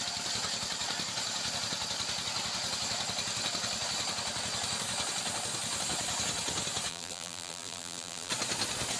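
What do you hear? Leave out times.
Single-cylinder horizontal diesel engine running steadily with a fast, even beat, turning the V-belts that drive a sawmill bandsaw.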